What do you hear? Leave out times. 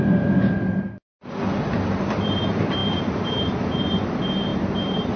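Interior running noise of a KTM Komuter electric train with a steady high whine, breaking off briefly.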